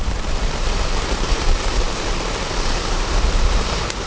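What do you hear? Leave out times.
Ground fountain firework spraying sparks with a steady hiss and rapid crackling pops.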